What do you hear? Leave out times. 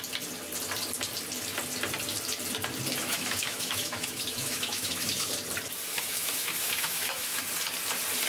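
Water spraying from a handheld shower head and splashing off a hollow black plastic cassette-deck case in a bathtub.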